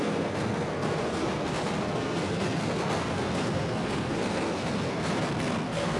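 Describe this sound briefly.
Mascletà firecracker barrage: a dense, unbroken rattle of rapid firecracker explosions, very loud throughout.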